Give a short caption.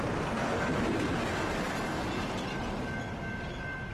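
Railroad grade-crossing warning bell ringing steadily as the signals activate for a train on a spur track.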